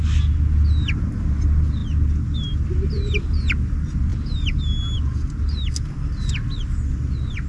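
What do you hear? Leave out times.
Young chickens, pullets about eight weeks old, peeping.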